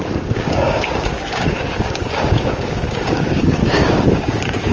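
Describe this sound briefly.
Wind buffeting the microphone of a moving recumbent bike, an uneven low rumble, with the tyres rolling on the paved trail beneath it.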